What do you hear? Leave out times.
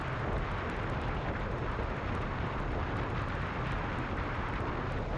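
Wind rushing over the microphone mixed with the steady running of a 2014 Honda CBR500R's 471 cc parallel-twin engine at road speed.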